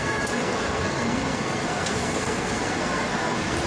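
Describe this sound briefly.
Pork sizzling on a tabletop Korean barbecue grill, a steady sizzle, with a couple of light clicks.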